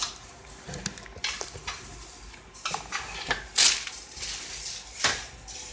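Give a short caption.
A wooden spoon stirring dry, oil-coated cut fideo noodles in a cast iron skillet: scattered scrapes and clicks.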